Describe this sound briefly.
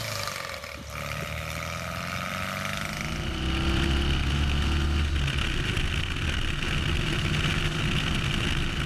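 1964 Porsche 356 C's uprated air-cooled engine under way on the road.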